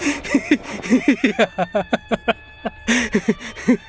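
A man laughing hard in a long run of rapid 'ha-ha' bursts, a derisive laugh. He draws a noisy breath about two and a half seconds in and laughs on.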